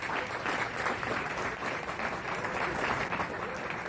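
Audience applauding: many hands clapping at once in a dense, continuous patter.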